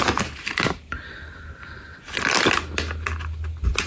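Plastic snack bag crinkling as it is handled, in two bursts about two seconds apart, with a few light rustles and taps near the end.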